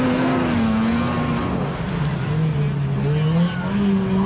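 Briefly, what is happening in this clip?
Snowmobile engines running hard as the sleds skim across open water.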